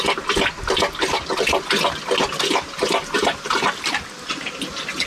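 A thirsty dog lapping water, quick rhythmic laps about three to four a second, stopping about three and a half seconds in.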